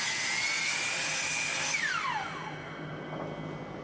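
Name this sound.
miter saw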